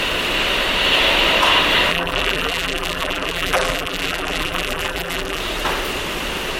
corridors, mladinska - intercom, rain, thunder
Slovenija, 11 May 2014